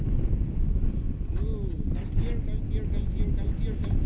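Wind rushing and buffeting over an action-camera microphone during a tandem paraglider flight. In the second half a faint pitched sound repeats in short, evenly spaced notes above the rumble.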